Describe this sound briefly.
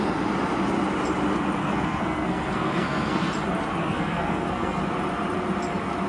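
Diesel locomotive (TPI-owned No. 70106) with its engine running steadily as it moves slowly past and pulls away.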